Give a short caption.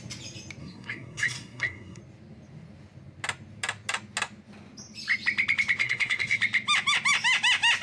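Male Javan myna (jalak kebo) singing: scattered short whistles and chirps broken by several bursts of fast repeated notes.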